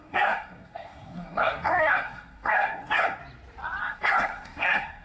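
A dog barking repeatedly: about nine sharp barks, some in quick runs of two or three.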